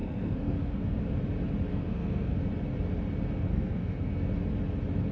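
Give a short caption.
Airbus A220 airliner taxiing, its jet engines running steadily at low power, heard as a deep rumble with a steady hum.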